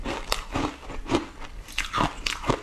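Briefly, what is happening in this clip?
Shaved ice coated in milk powder being bitten and chewed: a continuous run of sharp, frequent crunches as frozen chunks break between the teeth.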